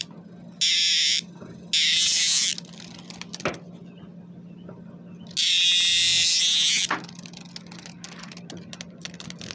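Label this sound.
cicada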